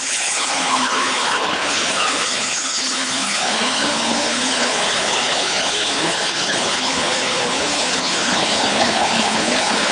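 Several 5th-scale gas RC trucks racing together, their small two-stroke engines revving up and down and overlapping.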